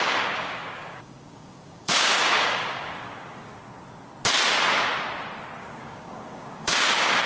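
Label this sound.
rifle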